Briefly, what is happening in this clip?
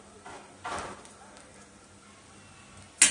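Metal spoon clinking and scraping against a steel pan while potato filling is scooped out: a few sharp clinks with quieter scrapes between.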